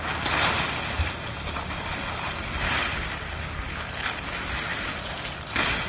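Polyethylene tarp rustling and crinkling as it is shifted over the grass, in three swells of noise: about half a second in, about three seconds in, and near the end.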